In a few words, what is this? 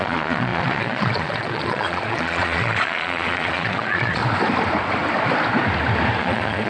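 sea waves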